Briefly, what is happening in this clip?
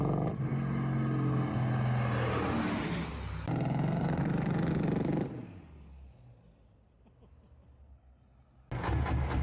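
Heavily modified 1500-wheel-horsepower diesel semi truck running hard.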